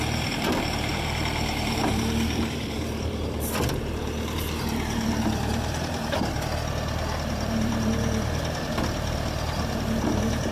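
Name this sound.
loader engine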